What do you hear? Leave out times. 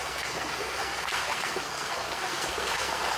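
Shallow muddy creek water running steadily over a flooded forest bank, with a few brief sharp sounds now and then.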